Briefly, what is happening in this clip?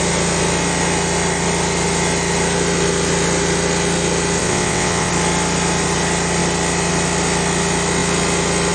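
Scag zero-turn mower's Vanguard 16 HP engine running steadily.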